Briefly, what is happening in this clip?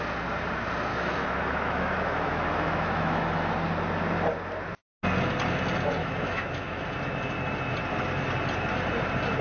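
Flatbed tow truck's engine running steadily while its winch draws a wrecked Honda Civic hatchback up the tilted bed, the car's smashed body and front end giving irregular knocks and cracks.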